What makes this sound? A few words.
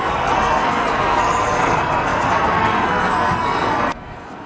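car wind noise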